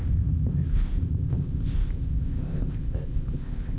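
Fishing boat under way: a steady low rumble with wind buffeting the microphone, and a faint hiss that swells about once a second.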